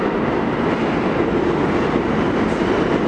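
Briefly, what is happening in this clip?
New York City subway train running into the station with a steady rumble.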